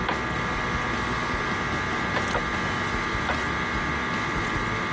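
Fish pieces being dredged by hand in cornstarch on a ceramic plate: a few light clicks and taps of fingers and fish against the plate. A steady hum runs underneath.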